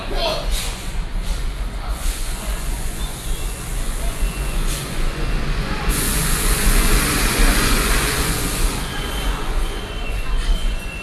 Zhonghe Rd., Zhongli Dist. - At the bus stop
At the bus stop, Station hall